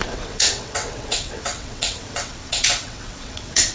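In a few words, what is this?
flasher relay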